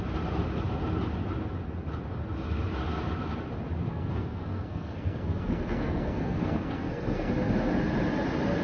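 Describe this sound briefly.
Electric street trams running on the rails: a steady rolling rumble with a whine from the motors and wheels.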